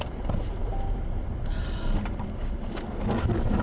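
A car running off a snowy road into the snowbank, heard from inside the cabin: a steady low rumble of engine and tyres on packed snow, with several knocks and heavier bumps near the end as it ploughs into the snow.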